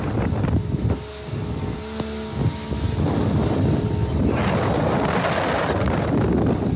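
Wind gusting over the microphone of a motorboat under way, with the boat's engine humming steadily underneath and water rushing past the hull. The gusts ease for a moment about a second in, then grow louder again.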